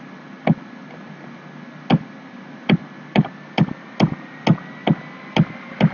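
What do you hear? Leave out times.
Computer mouse clicking about a dozen times.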